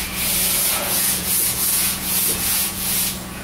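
Whiteboard eraser wiping dry-erase marker off a whiteboard in quick back-and-forth strokes, about three a second, stopping just before the end. The strokes are faint, soft swishes.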